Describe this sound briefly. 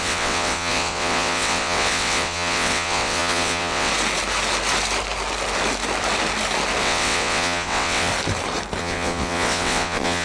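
A soap-lathered mesh bath loofah being squeezed and kneaded by hand in thick foam.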